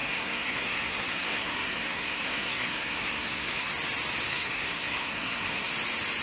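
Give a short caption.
Large sawmill band saw running steadily as it cuts through a slab of trembesi (rain tree) wood, a continuous machine noise with a steady high hum.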